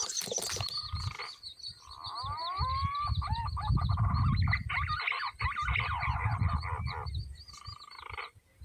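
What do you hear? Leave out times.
Wild birds and frogs calling together.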